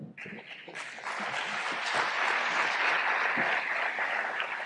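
Audience applauding: the clapping starts suddenly and swells over the first two seconds, then holds steady.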